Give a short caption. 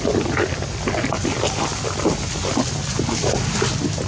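A young macaque chewing food held to its mouth: faint, scattered small clicks and crunches.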